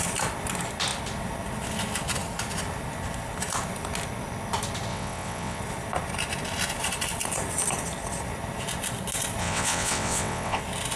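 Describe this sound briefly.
Carving knife slicing small cuts into a hand-held wooden carving: irregular short, crisp cutting and scraping sounds with quiet gaps between strokes.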